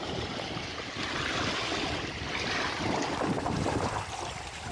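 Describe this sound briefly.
Strong wind buffeting the microphone, with small waves lapping over stones at the water's edge.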